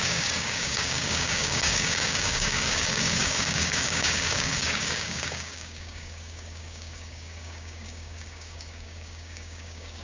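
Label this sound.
frying food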